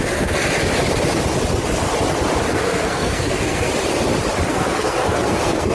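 Small sea waves breaking and washing up a sandy beach in a steady surf hiss, with wind buffeting the microphone.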